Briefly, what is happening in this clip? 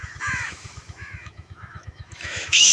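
Crows cawing repeatedly in short harsh calls, with three much louder, drawn-out calls.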